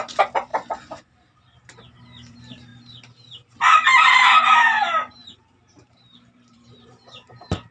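A gamecock crowing once, about three and a half seconds in, a loud call of roughly a second and a half that falls in pitch at the end, after a quick run of clucks at the start. A single sharp knock comes near the end.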